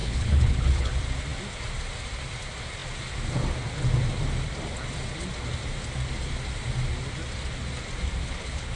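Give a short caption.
Steady rain with thunder.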